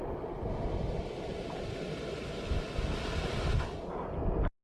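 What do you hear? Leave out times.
Rushing water and heavy rain: runoff gushing from a concrete drain outlet into a swollen, muddy stream. It makes a steady rushing noise with an uneven low rumble beneath.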